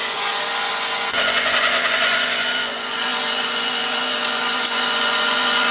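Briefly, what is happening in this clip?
Bandsaw running with a steady motor hum, its blade cutting lengthwise through a thick block of timber fed by hand.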